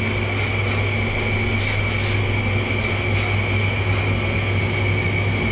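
Electric hair clippers buzzing steadily during a haircut: a constant low hum with a thin steady whine above it.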